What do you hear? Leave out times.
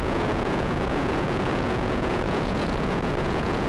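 Toy quadcopter's motors and propellers heard from its own onboard camera: a loud, steady whirring buzz whose pitch wavers slightly as the throttle changes. It overloads the tiny microphone.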